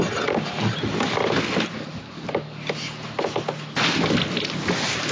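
A hooked bass being fought from a plastic fishing kayak: a string of irregular knocks, clicks and splashes from the rod, reel, hull and water, and the fish comes off.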